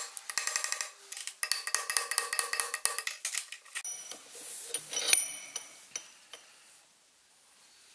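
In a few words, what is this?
hammer; car engine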